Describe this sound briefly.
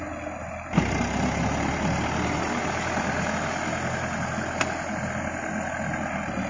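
Mahindra 555 tractor's diesel engine running steadily under load as it drives a rotavator through a flooded paddy field.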